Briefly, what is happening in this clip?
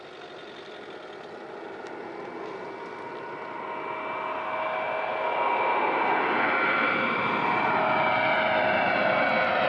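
An Airbus A320-232's two IAE V2500 turbofan engines at takeoff thrust as the jet lifts off and climbs toward overhead.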